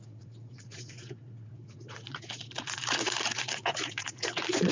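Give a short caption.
A trading-card pack's foil wrapper crinkling and tearing as gloved hands rip it open.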